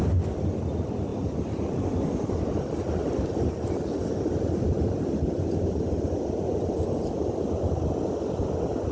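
Wind buffeting the microphone as a steady, irregular low rumble, with a stronger gust just under half a second in.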